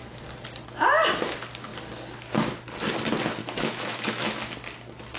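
Metallic foil balloon crinkling and crackling as it is squeezed and crushed between the hands in an attempt to burst it, with a few sharper crackles. A short voiced grunt comes about half a second in.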